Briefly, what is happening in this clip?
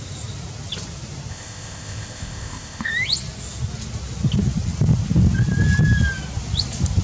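Baby macaque's high-pitched cries for its lost mother.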